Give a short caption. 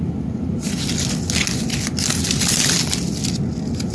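Close rustling and crinkling handling noise near the microphone.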